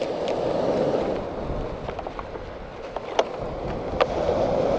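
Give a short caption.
Steady wash of sea surf that swells and eases slowly, with scattered sharp clicks and knocks of a knife and hands working a fish on a wooden cutting board.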